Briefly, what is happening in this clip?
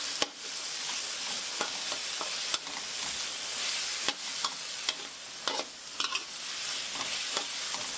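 Diced raw chicken breast sizzling in hot oil and garlic in a wok, a steady frying hiss, while a metal spatula stirs it with occasional scrapes and taps against the pan.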